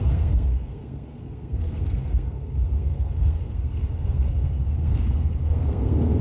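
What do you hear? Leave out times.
An ATR 72-600's Pratt & Whitney PW127 turboprops and propellers drone steadily, heard from the cabin on short final.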